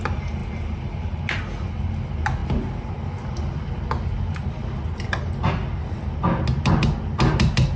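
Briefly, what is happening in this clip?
Scattered light clicks and taps of a utensil against a cooking pot.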